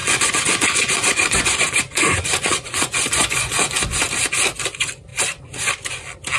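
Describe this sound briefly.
Plastic 120 developing-tank reel being twisted back and forth to feed film along its spiral.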